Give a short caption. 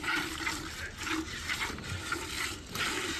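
Milk squirting from a cow's teats into a metal bucket during hand milking, in a steady rhythm of short spurts.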